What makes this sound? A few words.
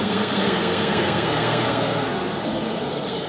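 traffic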